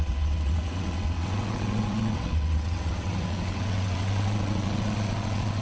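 Rock bouncer buggy's LSX454 V8 engine running at low revs as it drives off up the trail. The pitch steps up about one and a half seconds in, dips briefly, then holds steady.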